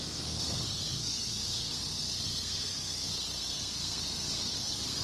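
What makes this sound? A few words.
tractor engine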